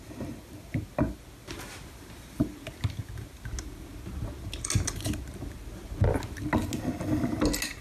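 Light metal clicks and knocks from a steel dapping block and a Grizzly arbor press as the block is set in place and the press handle is worked to push a ball into the coin, doming it. The clicks are scattered at first, with a busier run of sharper clicks and knocks between about four and a half and seven and a half seconds in.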